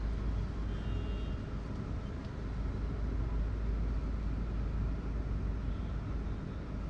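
Steady road and traffic noise from a car driving through city streets, with a strong low rumble underneath.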